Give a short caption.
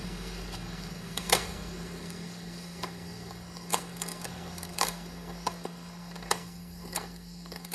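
Hot air rework gun, set to about 260 degrees, blowing with a steady low hum, while a scalpel chips at shattered iPhone back glass.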